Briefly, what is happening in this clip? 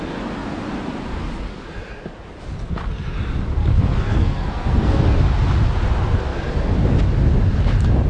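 Gusty wind buffeting the camera's microphone.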